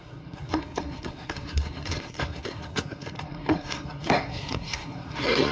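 Large kitchen knife slicing through a deep-dish pizza on a wooden butcher-block board: a run of crunches and knocks, with two sharp ones in the middle and a longer crunching stretch near the end.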